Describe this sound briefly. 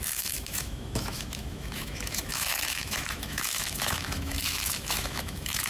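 Slime being squeezed and pressed by hand: dense runs of sticky crackles and small pops.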